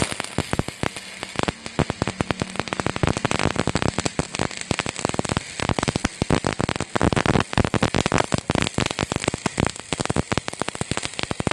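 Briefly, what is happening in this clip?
Stick-welding (arc-welding) electrode arcing on a steel roof-truss joint: a couple of brief sputters as the arc is struck.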